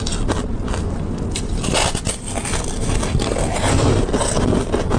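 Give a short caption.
Biting and chewing refrozen shaved ice, a dense, continuous run of crunches and crackles.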